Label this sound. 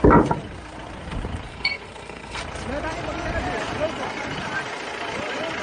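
vehicle horn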